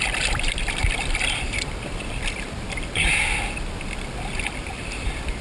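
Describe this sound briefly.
Lake water lapping and splashing close to a camera at the water's surface.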